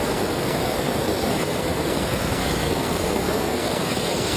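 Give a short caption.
Steady rush of wind on the microphone of a camera mounted on an HM-1000 Balerit ultralight's wing in flight, blended with the aircraft's engine and propeller running.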